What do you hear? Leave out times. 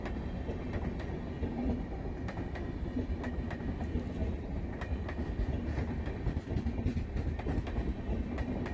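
Humsafar Express passenger coaches rolling past a few metres away: a steady rush of wheel and rail noise with a fast, continuous clickety-clack of wheels over the rail joints.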